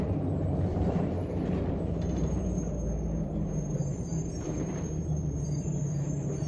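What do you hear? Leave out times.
Blue Bird Xcel 102 CNG bus's John Deere 8.1G natural-gas engine and drivetrain running, heard from inside the passenger cabin.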